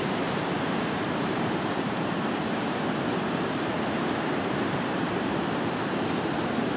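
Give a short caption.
A mountain river rushing over its stony bed, a steady unbroken rushing noise.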